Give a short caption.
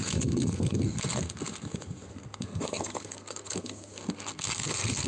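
A taped cardboard parcel box being handled and opened by hand: irregular scraping, knocking and tearing of packing tape.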